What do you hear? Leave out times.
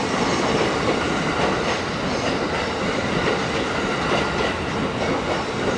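Electric commuter train running along the platform track, its wheels clicking over rail joints, with a steady high-pitched squeal and whine.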